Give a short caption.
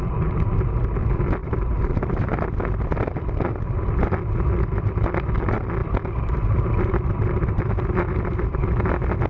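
Steady rumbling noise of a moving bicycle ride: wind on the microphone and road noise, with frequent small clicks and rattles.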